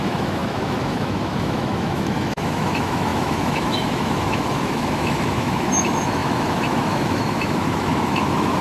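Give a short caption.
Steady city traffic noise: the rush of cars passing on the road.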